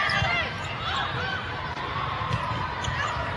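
Indoor volleyball game sound in a gym: a few sharp ball strikes over the steady chatter and shouts of players and spectators.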